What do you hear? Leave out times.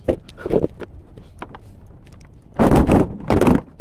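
Sheet-metal casing of a scrapped microwave oven being handled on concrete: a series of thunks and clanks as it is shifted and turned over, coming in several clusters with quiet gaps between.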